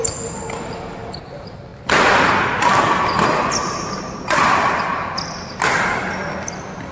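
Badminton rally: rackets striking the shuttlecock in a quick exchange, about six sharp hits starting about one and a half seconds in, each ringing on in the hall.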